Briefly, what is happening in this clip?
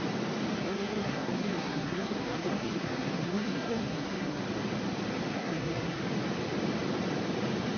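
Single-engine propeller airplane's engine and propeller droning steadily, heard from inside the cockpit with rushing airflow noise, during the descent on approach to landing.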